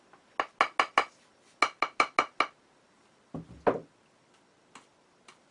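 Light, quick taps of a rubber mallet on a plaster plate mould, four and then five in two short runs, to break the suction that holds the shrinking greenware plate to the mould. A duller knock follows just before the midpoint, then a couple of faint ticks.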